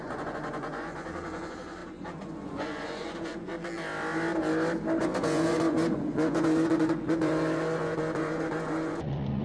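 RB25 straight-six in a Datsun spinner car, revved hard and held high while the car spins its rear tyres. The revs dip briefly about one and a half seconds in, then climb and stay high. The engine note drops to a duller, lower sound near the end.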